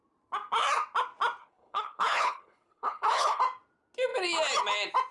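Barred hen squawking and clucking in a run of loud short bursts, with one longer wavering call past the halfway point: an agitated, fussing hen.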